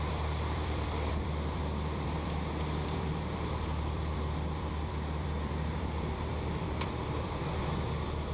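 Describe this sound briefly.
Piper Aztec's twin piston engines and propellers droning steadily, heard inside the cockpit during the approach to landing. A strong low hum runs under a steady engine note throughout.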